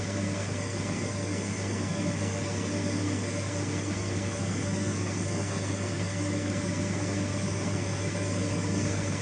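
Steady whir and low hum of an HP ProCurve chassis PoE switch's cooling fans and power-supply fans running as the switch powers back up and goes through its self-test.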